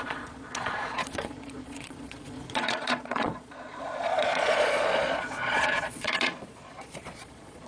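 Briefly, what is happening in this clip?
Small plastic Bakugan toys being handled close to the microphone.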